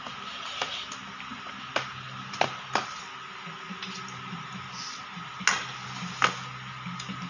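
Slotted metal spoon pressing sticky palm-sugar glutinous rice flat in an aluminium tray, with a squishy sound and a handful of sharp clicks of metal against the tray, the loudest two about five and a half seconds in. A steady hum runs underneath.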